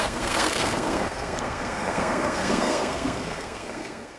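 A rushing, surf-like noise with no tune in it. It swells about half a second in and fades away before the end, with a single click just after it starts.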